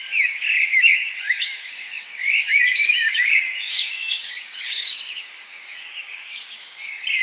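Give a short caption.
Several small songbirds chirping and singing together in a busy chorus of quick, high twittering calls.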